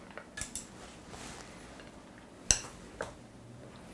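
Wooden chopsticks clicking against a ceramic plate as chicken wings are turned in their soy-and-alcohol marinade: a few faint scattered clicks, the sharpest nearly three seconds in.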